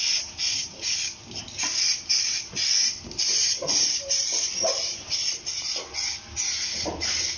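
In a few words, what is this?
spray can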